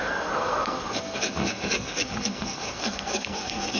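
Hand carving gouge cutting fine hair lines into dry wood: a quick, irregular run of small scratchy cuts, several a second.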